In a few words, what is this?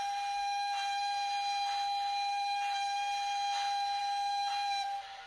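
model train whistle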